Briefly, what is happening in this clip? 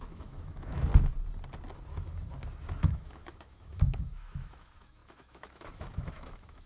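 A large cardboard box and its plastic inner tray being handled and slid apart.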